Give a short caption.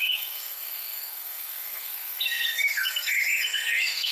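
Small birds chirping and twittering in overlapping short, downward-sweeping calls over a faint steady hiss.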